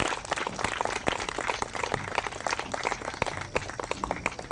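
Guests clapping and applauding, a dense patter of many hands that thins out near the end.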